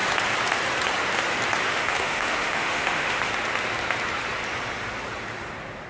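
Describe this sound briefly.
Congregation applauding.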